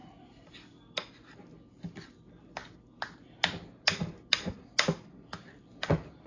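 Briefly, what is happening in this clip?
Spoon tapping and clinking against a bowl while stirring seasoning into mashed avocado.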